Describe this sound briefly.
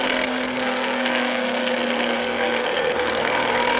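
Suzuki V-Strom DL650 motorcycle's V-twin engine running at road speed, its pitch rising and falling several times as the throttle opens and closes through the bends, with steady wind rush.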